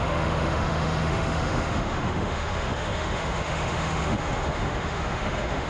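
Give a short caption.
Cummins ISM inline-six diesel in a day cab truck idling steadily, heard up close over the engine.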